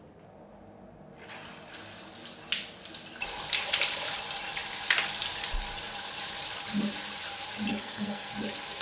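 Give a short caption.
Shower running.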